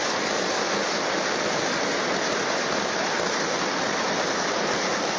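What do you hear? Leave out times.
A large crowd applauding steadily and densely.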